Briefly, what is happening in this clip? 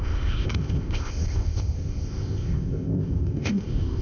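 Electric bow-mounted trolling motor running with a steady hum, under uneven wind rumble on the microphone. A few sharp clicks stand out.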